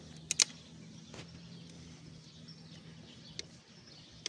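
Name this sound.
dog leash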